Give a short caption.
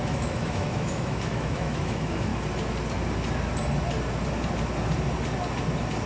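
Tobu Tojo Line commuter train running at speed, heard from inside the carriage: a steady low rumble.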